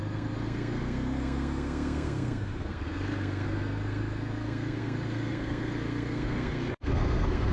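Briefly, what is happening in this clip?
Motorcycle engine running on the road.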